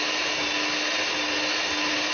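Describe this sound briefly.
A run of sharp clicks.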